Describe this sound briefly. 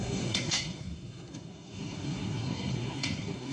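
Gym room noise.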